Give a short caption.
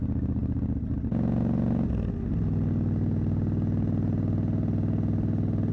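Triumph Scrambler 1200 XC's 1200 cc parallel-twin engine running steadily under way.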